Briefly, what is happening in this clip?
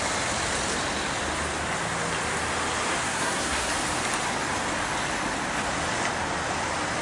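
Steady noise of road traffic, cars passing on a city street.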